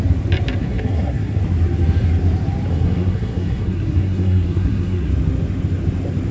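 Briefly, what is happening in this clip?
A steady low engine drone runs throughout.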